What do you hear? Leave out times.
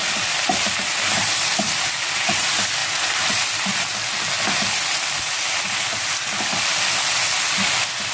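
Ham, cabbage and onion stir-frying in olive and sesame oil in a nonstick frying pan.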